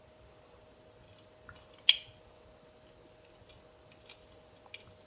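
A few faint plastic clicks and taps of Beyblade parts being handled and fitted together, one sharp click about two seconds in louder than the rest, over a faint steady hum.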